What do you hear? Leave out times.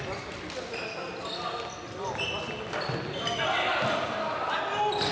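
Futsal being played on a wooden sports-hall floor: the ball being kicked and bouncing, shoes squeaking, and players calling out to each other, all echoing in the large hall.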